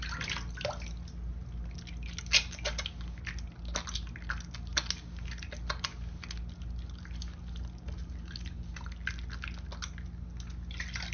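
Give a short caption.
Wet hands splashing and dripping in a sink basin of water while handling a wet bar of soap.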